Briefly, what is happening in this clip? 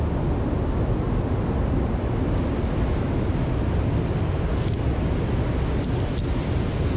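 Steady rushing roar of a gorge stream's water, even and unbroken, with a few faint high ticks on top.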